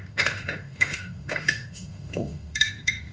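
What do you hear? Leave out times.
Rapid, irregular small clicks and clinks of a knob and its fittings being worked onto a metal-rimmed tempered-glass pot lid.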